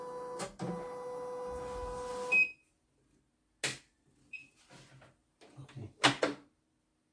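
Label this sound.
embroidery machine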